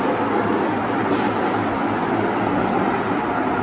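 A steady background rushing noise with a low hum under it, unchanging throughout.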